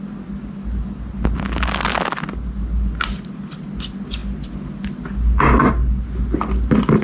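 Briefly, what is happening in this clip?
Clear glossy slime being handled and mixed by hand, giving sticky clicks, pops and squelches. It starts with sparse clicks.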